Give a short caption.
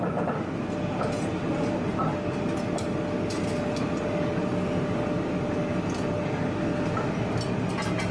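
Steady din of forge-shop machinery running, with a constant hum, and a few light metallic clinks as tongs handle the hot steel workpiece.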